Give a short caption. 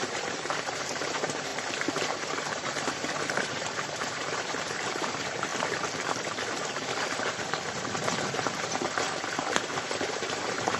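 Wood campfire crackling and hissing, a dense steady run of small pops.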